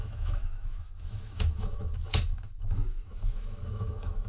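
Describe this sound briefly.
Steady low rumble with scattered sharp knocks, from a sewer inspection camera and its push cable working along a drain pipe.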